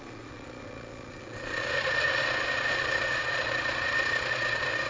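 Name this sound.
bench grinder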